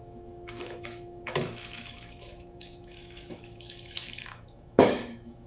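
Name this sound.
whisk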